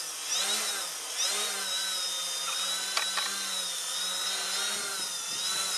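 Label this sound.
drone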